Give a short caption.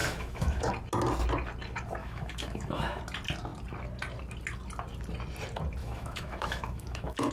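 Utensils clinking at the table: a metal ladle scooping and knocking in a pot of broth, with scattered sharp clicks of spoons and chopsticks.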